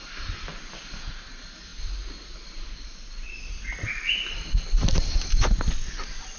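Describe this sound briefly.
Insects chirring steadily at a high pitch in the background.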